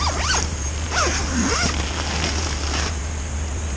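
Tent door zipper being pulled in two drawn-out strokes, its rasp rising and falling in pitch with the speed of the pull.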